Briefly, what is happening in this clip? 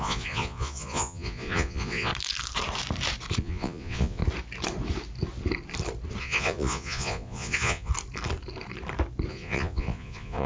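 A person biting and chewing soft sweet bread, eating sounds with a dense run of small wet clicks and smacks and no pause.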